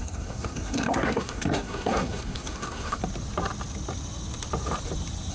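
Scattered light clicks and rustles of a plastic fuse box cover being handled with gloved hands, a few louder knocks near the start.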